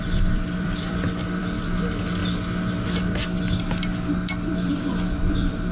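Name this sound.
handling noise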